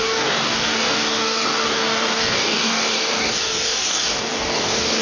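Steady machine noise of a composite moulding workshop: an even hiss with a low, steady hum underneath, shifting slightly a few times and dipping briefly near the end.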